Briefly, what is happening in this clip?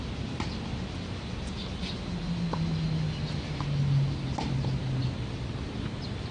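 Tennis balls struck by racquets.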